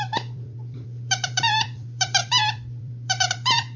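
Squeaker inside a Kong Cozie moose plush toy squeaking as a poodle puppy chomps on it. The squeaks come in short clusters about once a second.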